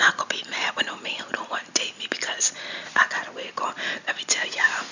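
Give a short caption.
Close-miked soft whispering and mouth clicks.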